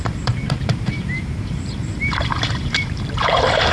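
Hands slapping wet mud packed around a plastic basin, three sharp slaps in the first second, then water splashing near the end as the hands dip into the lake.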